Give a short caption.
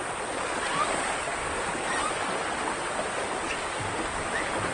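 Small waves lapping steadily against a sandy reservoir shore, a sound like the sea.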